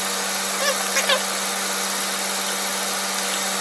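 Steady low hum over a faint hiss, with a couple of small brief sounds about a second in.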